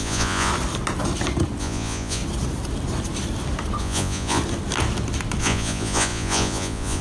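Hands working a grass box's mesh fabric panel onto the metal frame bar and into the grooves of its plastic housing: rustling fabric with scattered light clicks and taps, the sharpest a little past halfway through.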